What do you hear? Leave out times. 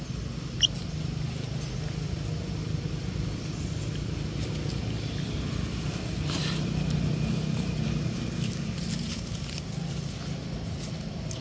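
Steady low outdoor rumble.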